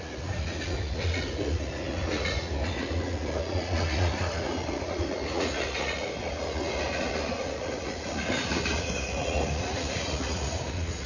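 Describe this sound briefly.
Freight cars rolling past on steel rails: a steady rumble of wheels, with clacks as the trucks cross rail joints.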